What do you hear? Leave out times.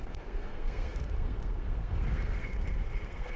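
Wind buffeting the microphone, a loud, uneven low rumble.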